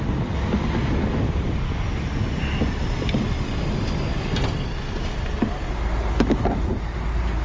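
Steady low rumble with wind on the microphone, broken by a few sharp metal clinks as an adjustable wrench works the brass air-line fitting of a semi truck's emergency gladhand hose.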